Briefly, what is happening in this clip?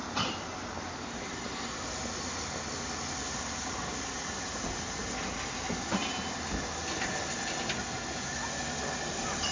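Standing GNR N2 0-6-2 tank locomotive No. 1744 hissing steam.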